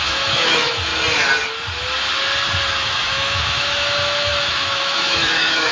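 Angle grinder with a cut-off disc cutting through a metal rectangular tube: a steady motor whine over the harsh hiss of the disc grinding the metal. The pitch dips briefly a couple of times as the disc is pressed into the cut.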